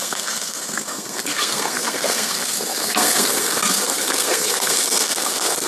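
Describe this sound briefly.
Turkey curry bubbling and sizzling in an uncovered iron kadai over a wood fire: a steady hiss, broken by a few sharp knocks, the first as the metal plate lid comes off.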